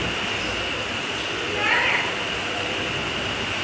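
A single brief, high-pitched, voice-like call about two seconds in, over a faint steady hiss.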